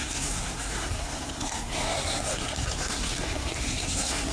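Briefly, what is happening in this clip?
Rubber-gloved hands pulling a wad of wet, rusting steel wire wool out of a glass jar and handling it on paper towel: scattered rustling and crinkling with small clicks.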